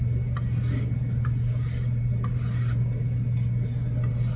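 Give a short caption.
Flat paintbrush stroking acrylic paint across a plaque, a run of soft, irregular rubbing swishes, over a steady low hum.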